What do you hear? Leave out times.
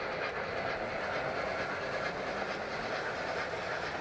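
O-scale model train running on the layout: a steady whir of the locomotive's motor and rolling wheels, with the faint clicking of wheels over the track joints.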